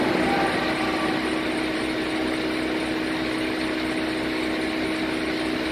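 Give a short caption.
Street sweeper truck's engine running with a steady hum.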